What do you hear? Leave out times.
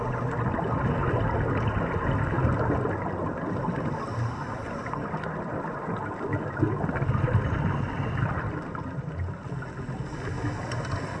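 Scuba diver's exhaled bubbles and regulator breathing heard through an underwater camera housing: a continuous bubbling hiss that swells louder in several long gurgling bursts.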